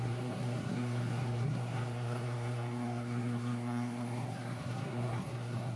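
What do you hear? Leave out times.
Rotary floor machine with a solution tank running steadily as its brush agitates carpet, giving an even low motor hum.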